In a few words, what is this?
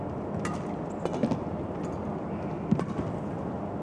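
badminton racket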